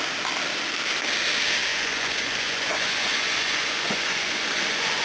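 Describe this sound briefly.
Thin-sliced beef and chiles sizzling on a grill grate over coals.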